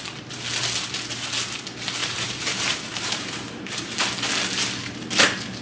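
Clear plastic packaging crinkling and rustling as a bagged shirt is handled and turned over, with one sharper crackle near the end.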